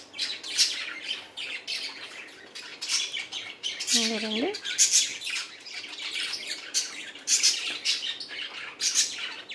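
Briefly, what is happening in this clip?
Birds chirping rapidly and continuously in the background.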